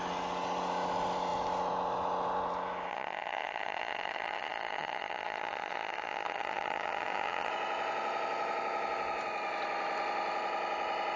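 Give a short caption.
Simulated diesel truck engine sound from a scale RC military 6x6 truck's sound module, running steadily as the truck tows a loaded lowboy trailer.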